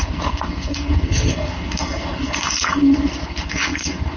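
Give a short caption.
Pages of a thick book being flipped through by hand: soft, scattered paper rustles and flicks.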